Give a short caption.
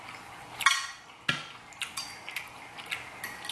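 Fork stirring macaroni on a plate.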